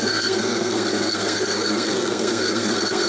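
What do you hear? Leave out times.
Cold saw (circular metal-cutting chop saw) running steadily with a constant hum, its blade cutting through square metal tubing.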